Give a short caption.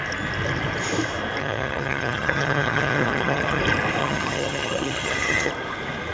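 Scuba regulator breathing heard underwater.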